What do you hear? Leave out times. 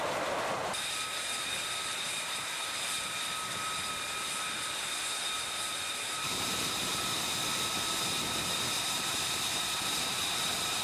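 F-35 fighter jets' Pratt & Whitney F135 turbofan engines running on a carrier flight deck.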